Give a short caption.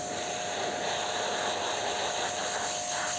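Pressure washer running with a steady motor whine, its water jet hissing against the copper condenser coil of a split AC outdoor unit during coil cleaning.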